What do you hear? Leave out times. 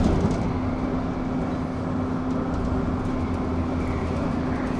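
Electric narrow-gauge commuter train running along the track.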